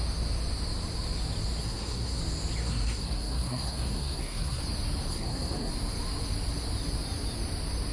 青蛙ㄚ 婆的家, 桃米里, Puli Township - Bird calls
In the morning, Bird calls, Cicadas cry